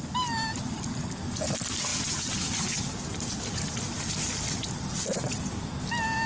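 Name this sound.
monkey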